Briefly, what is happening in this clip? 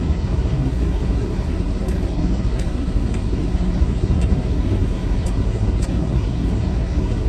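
Steady low rumble of a car, heard from inside the cabin, with a few faint clicks.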